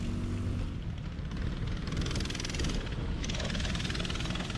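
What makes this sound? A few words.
ATV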